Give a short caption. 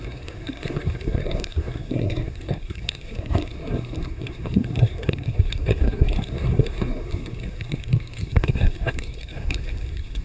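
Underwater sound through a camera's housing.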